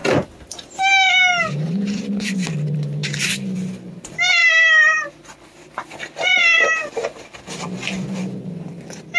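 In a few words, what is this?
cat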